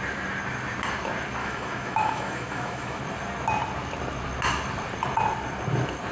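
A spoon clinking against a small glass grinder jar and a plate as chopped ingredients are spooned in, about five light clinks, some with a brief ringing tone.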